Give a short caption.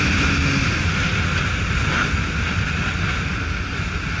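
Motorcycle engine running while riding, with a steady rush of wind and road noise.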